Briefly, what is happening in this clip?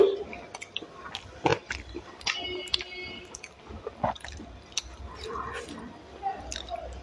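Close-miked chewing of rice, dal and fried potato eaten by hand, with many small wet clicks and smacks of the mouth.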